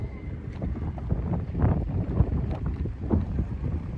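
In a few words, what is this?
wind noise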